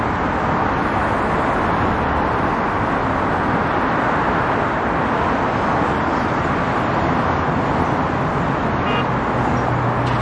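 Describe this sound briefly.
Steady road traffic on a wet street: a continuous hiss of car tyres.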